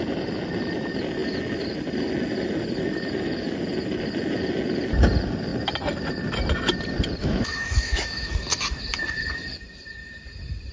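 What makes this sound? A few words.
camp stove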